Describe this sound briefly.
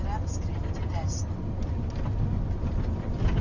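Volvo truck's diesel engine running under way, heard from inside the cab.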